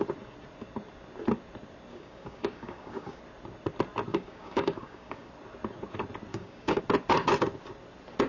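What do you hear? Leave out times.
Small metal washers and a laser-cut metal plate clicking and knocking as they are slid down all-thread rods and set onto a stack of plates.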